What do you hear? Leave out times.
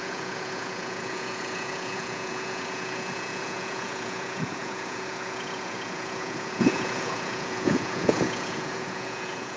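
Heavy tow truck's engine idling steadily with a constant hum, broken by a few sharp knocks and thumps.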